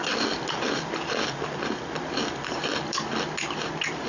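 A person chewing a crunchy coated peanut snack ball (Orion Ojingeo Ttangkong, wasabi-mustard flavour) close to the microphone, with irregular crisp crunches throughout.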